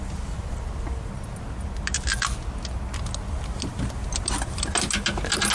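Light metallic clicks and clinks of a new spark plug and its chrome plug socket handled and fitted, starting about one and a half seconds in and coming thicker and louder near the end, over a low steady hum.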